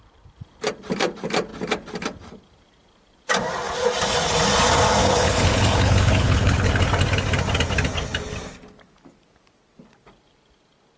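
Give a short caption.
The 283 small-block Chevrolet V8 of an old dump truck struggles through a cold start. It sputters with a string of sharp pops and goes quiet.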